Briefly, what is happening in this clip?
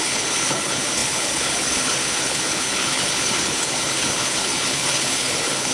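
Pere Marquette 1225, a 2-8-4 Berkshire steam locomotive, creeping slowly on a turntable, its steam and machinery giving a loud steady roar and hiss with a high steady whine.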